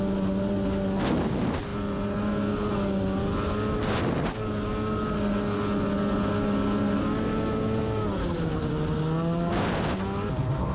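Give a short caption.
Snowmobile engine running under way, heard from the rider's seat.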